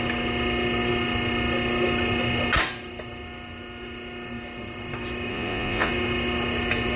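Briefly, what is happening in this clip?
Hydraulic pipe expander's power unit running with a steady hum, with light clicks as the exhaust pipe and collets are handled.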